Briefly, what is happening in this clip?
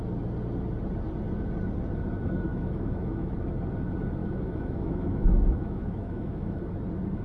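Car driving along a road, heard from inside the cabin: steady low road and engine noise.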